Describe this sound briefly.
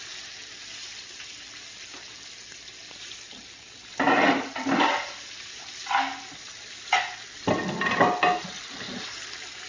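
Fish frying in butter in a skillet: a steady sizzle.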